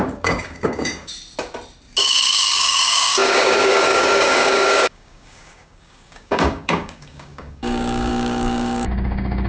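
Coffee beans clicking as they are handled, then a Rancilio burr grinder grinding for about three seconds. A couple of sharp knocks from the portafilter and tamper follow, then an espresso machine's pump hums steadily as a shot pours.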